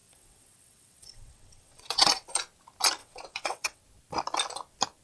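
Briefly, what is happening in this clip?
Small precision screwdrivers clicking and clattering against each other as they are picked up and handled, in short irregular bursts with quiet gaps between.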